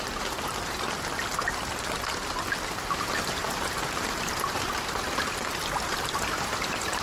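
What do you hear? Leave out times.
Steady rain falling on a lake: an even hiss of rainfall with many small, sharp drop splashes scattered through it.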